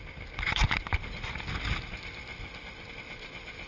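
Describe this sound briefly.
Small motorbike engine running steadily while riding.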